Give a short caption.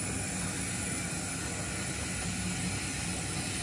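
0 gauge model railway shunting engine running slowly with a rake of wagons.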